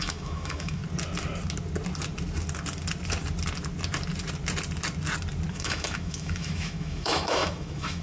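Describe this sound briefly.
Clear plastic packaging crinkling and rustling as it is opened and a sheet of gasket paper is slid out.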